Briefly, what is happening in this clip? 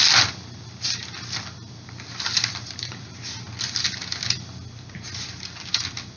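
Thin Bible pages being turned, a papery rustle.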